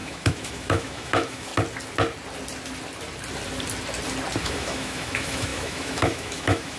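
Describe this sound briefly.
Machete (golok) chopping soft fermented coconut husk fibre against a flat chopping block to shred it into cocopeat.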